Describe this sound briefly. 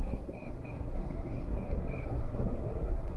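Airflow rushing over the microphone of a paraglider in flight.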